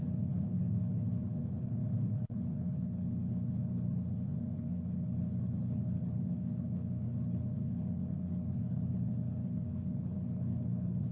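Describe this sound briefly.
Steady low mechanical hum with a constant mid-pitched tone over it, the ambient drone of a machine room such as a data hall.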